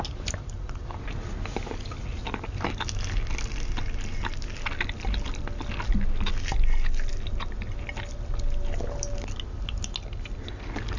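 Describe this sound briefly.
Close-miked chewing and wet mouth sounds of a person eating a soft pasta dish in meat sauce, a dense, irregular run of sticky clicks and smacks.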